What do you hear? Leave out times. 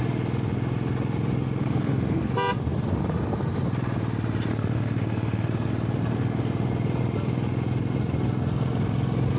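A vehicle's engine running steadily while driving.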